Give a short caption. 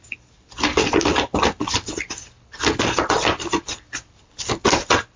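A deck of tarot cards being shuffled by hand.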